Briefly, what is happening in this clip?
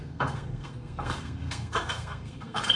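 A string of knocks, scrapes and footfalls as a man climbs a stepladder and a tape measure is handled.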